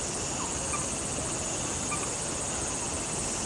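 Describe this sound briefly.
Steady outdoor ambience of insects chirring in a continuous high-pitched band over a low even hum of field noise.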